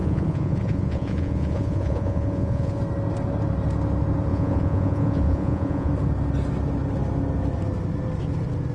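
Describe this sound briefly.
Detroit Diesel Series 60 diesel engine of an MCI D4000 coach bus running under way, heard from inside the cabin.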